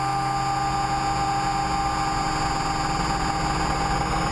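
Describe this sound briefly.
Align T-Rex 550E electric RC helicopter in flight, heard from its onboard camera: a steady, loud whine of several tones from the brushless motor and drive gears over the rush of the rotor.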